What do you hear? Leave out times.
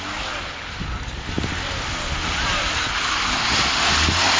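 Convertible sports car's engine revving up and down as it manoeuvres at low speed, with wind rumbling on the microphone.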